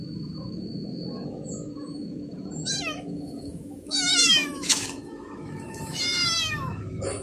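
Kittens meowing: about four short, high-pitched meows, each falling in pitch, beginning about two and a half seconds in, with a sharp click between the second and third.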